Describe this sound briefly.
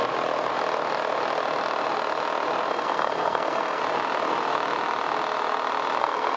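Two 12-volt cordless reciprocating saws, a DeWalt DCS312 and a Milwaukee M12 Fuel Hackzall, running at once and cutting down through wooden studs under hanging weights: a steady, dense sawing noise.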